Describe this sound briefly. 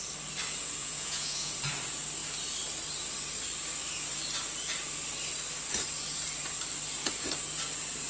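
A steel scriber run against an engineer square on a steel plate, with faint scratches and light ticks over a steady low hum and high whine.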